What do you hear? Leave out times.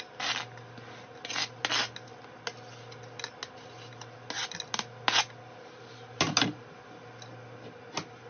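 Chopped garlic and diced onion scraped off a plastic cutting board and pushed with a spatula into a stainless-steel Instant Pot inner pot: repeated short rasping scrapes and sharp clicks of plastic against metal, over a faint low hum.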